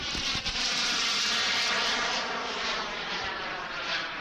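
Radio-controlled turbine jet engine in flight: a loud, steady jet whine over the rush of its exhaust. It is loudest in the first couple of seconds, then eases off slightly as the jet moves away.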